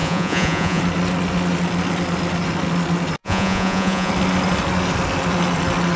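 Strong, gusty headwind rushing over the microphone of a moving electric bike, with a steady low hum underneath. The sound drops out for an instant about halfway through.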